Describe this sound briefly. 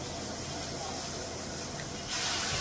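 Wheat pouring from a combine's unloading auger into a grain box.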